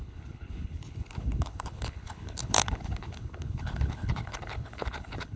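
Gloved hands fitting the plastic nose cover onto a Parrot Disco drone's foam fuselage: a run of small clicks and scrapes of plastic on foam, with one sharp click about two and a half seconds in, over a low rumble.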